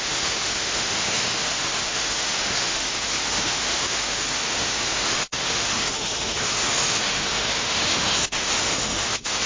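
Compressed-air blow gun hissing steadily as it blows out a forklift automatic transmission case. The air cuts off for an instant about halfway and twice more near the end.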